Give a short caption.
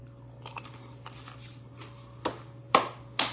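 Crunchy tortilla chip being chewed close to the microphone: a string of sharp crunches.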